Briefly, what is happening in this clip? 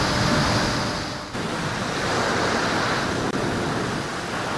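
Onboard audio from an electric FPV model airplane in flight: steady wind rush with the even hum of its motor and propeller.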